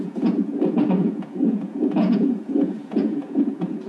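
Fetal heartbeat from a cardiotocograph's Doppler ultrasound transducer, heard through the monitor's speaker as a rapid, even whooshing pulse at about two and a half beats a second. The monitor reads about 150 beats a minute, inside the normal band between bradycardia and tachycardia.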